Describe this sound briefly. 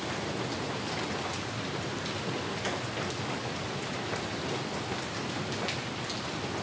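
Steady rain.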